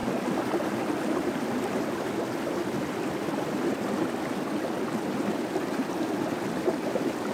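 Small stream running over rocks: a steady rush of flowing water.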